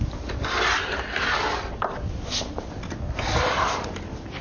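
A plastic StormTank module, black plastic columns seated in a grid platen, being picked up and flipped over by hand: plastic parts rubbing and scraping in several rough swishes, with a couple of sharp knocks.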